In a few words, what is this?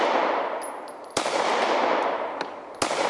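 pistol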